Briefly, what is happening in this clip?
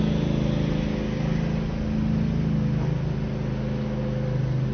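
A Jeep engine idling steadily.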